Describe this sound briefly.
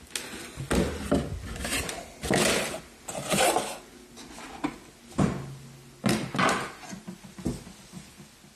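Handling noise from a plastic drywall automatic taper being moved about and set down on a wooden table and its cardboard box: irregular knocks, bumps and rubbing.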